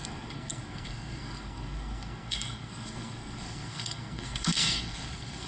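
Industrial sewing machine's motor humming low and steady under scattered light clicks, with one short louder burst about three-quarters of the way through as the collar fabric is stitched and guided under the presser foot.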